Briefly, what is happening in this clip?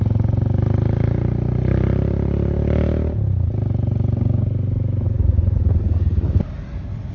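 Motorcycle engine running with street traffic noise, a steady low drone.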